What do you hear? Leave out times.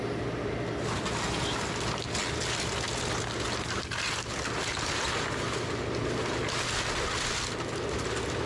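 Takeuchi TB2150 excavator's engine running steadily under load while its bucket and thumb tear into and crush a wooden house. There are repeated spells of wood cracking and splintering and debris crunching and falling.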